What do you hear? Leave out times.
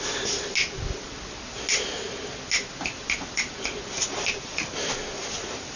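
Fingers snapping about a dozen times in short, sharp snaps: a couple spaced out.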